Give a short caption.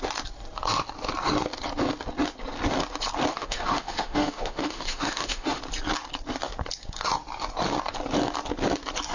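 Frozen ice being bitten and chewed close to a clip-on microphone, a dense crackly crunching throughout. The ice chunk also scrapes against the glass bowl as it is dipped and scooped through passion fruit pulp.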